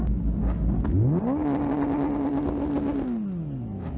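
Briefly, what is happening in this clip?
Racing motorcycle engine on the starting grid.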